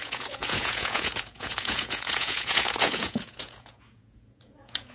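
Plastic bag crinkling and rustling as a mold packed in it is handled, for about three and a half seconds, followed by a quieter stretch with a single click near the end.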